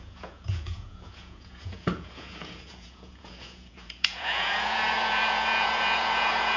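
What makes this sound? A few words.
heat gun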